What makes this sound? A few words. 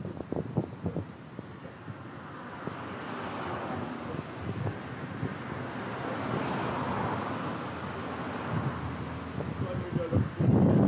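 body strikes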